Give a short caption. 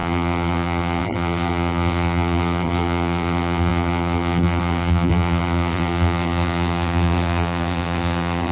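1989 Ford LT8000's 7.8 L inline-six turbo diesel running steadily.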